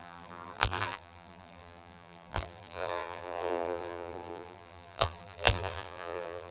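Shotgun shots from the guns on a driven game shoot: four sharp reports, the first trailing a short echo. One comes about half a second in, one about two and a half seconds in, and two come half a second apart near the end.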